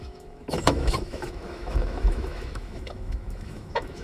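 A Jaguar XJ6 Series 3's driver's door opening, with sharp clicks about a second in. Then rustling and shuffling as a person climbs out of the seat, with another click near the end.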